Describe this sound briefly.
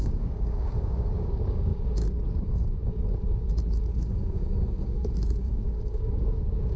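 Wind rushing and rumbling over a GoPro microphone on a road bike racing at speed, with tyre noise on asphalt and a steady hum, and scattered short sharp clicks throughout.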